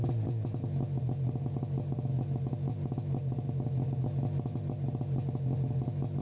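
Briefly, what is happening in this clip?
Ski-Doo MXZ 670 two-stroke engine running through an MBRP performance exhaust can.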